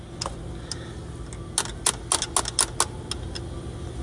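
A ratchet on the camshaft bolt clicking: a quick run of about six sharp clicks about two seconds in, with a few fainter ticks around them. A short faint hiss follows a little after four seconds.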